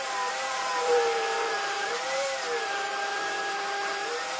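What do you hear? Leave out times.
Hand file rasping against the metal base plate of a circular saw, in runs of strokes with short pauses.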